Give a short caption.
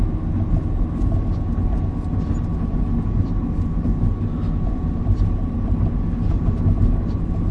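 Steady low rumble of a car driving on wet pavement, heard from inside the cabin, with a faint steady whine running through it.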